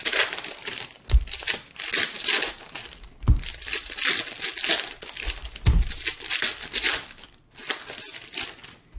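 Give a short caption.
Plastic wrappers and shrink-wrap on trading card packs and boxes crinkling and tearing as they are handled, in irregular bursts.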